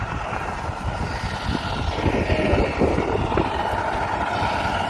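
Roadside traffic noise with a steady engine hum, and wind rumbling on the microphone.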